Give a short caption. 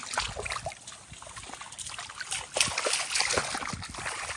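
Shallow muddy water splashing and sloshing in irregular bursts as a barefoot child wades through it and grabs at fish by hand.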